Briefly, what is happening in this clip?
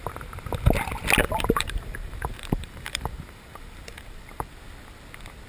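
Lake water splashing and bubbling around a camera dipped under the surface, heard muffled from below the water.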